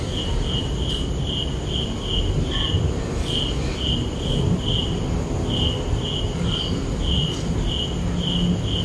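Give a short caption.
Insect chirping, a cricket by its sound.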